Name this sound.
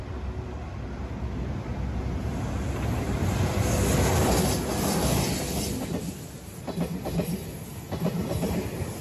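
freight train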